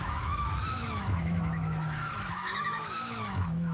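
BMW M5's twin-turbo V8 revving hard as the car drifts, its pitch rising and falling several times, with the rear tyres squealing and smoking on the tarmac.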